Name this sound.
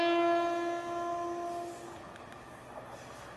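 train horn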